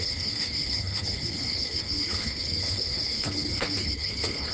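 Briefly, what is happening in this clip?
Crickets chirping in a steady high trill throughout, with a cleaver working a fish on a wooden chopping block.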